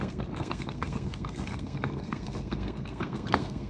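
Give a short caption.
Sinigang broth boiling in a pot packed with water spinach and pechay: a steady bubbling hiss.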